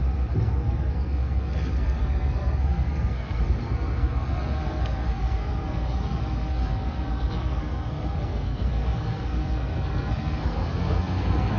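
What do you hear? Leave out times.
Street traffic: a steady low rumble of engines.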